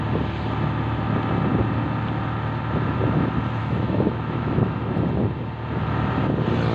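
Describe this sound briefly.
On-board sound of a motor vehicle travelling along a road: a steady engine hum under continuous road and wind noise.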